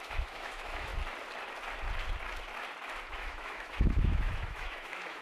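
Audience applauding steadily, with several low thuds mixed in, the loudest a little over three and a half seconds in.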